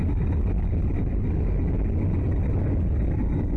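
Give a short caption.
Jet engines whining on the airport apron.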